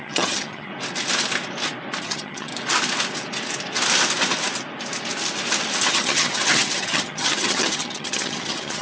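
Plastic bag of flour breading crinkling and rustling as it is handled, with a few sharper clicks and taps.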